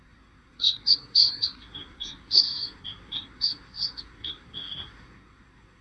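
A small bird singing: a quick, irregular run of short high chirps and twitters, starting about a second in and lasting about four seconds.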